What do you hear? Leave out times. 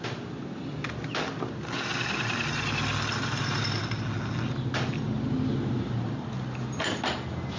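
Tools working on the camshaft gear bolts of a 1.8 Ecotec engine.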